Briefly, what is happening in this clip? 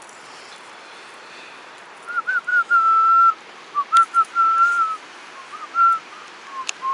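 A short tune of clear whistled notes over the steady rush of stream water.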